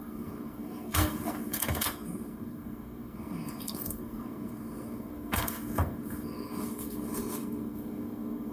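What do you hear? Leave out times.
Sharp taps and knocks as raw chicken drumsticks are set down in a disposable aluminium foil roasting pan with a metal rack insert.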